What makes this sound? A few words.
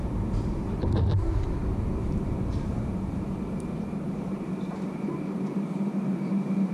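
vehicle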